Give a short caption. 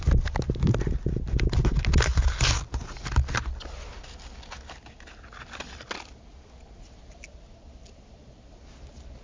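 Crinkling and tearing of a small firework's paper-and-plastic packaging as it is handled, with knocks and bumps on the phone's microphone.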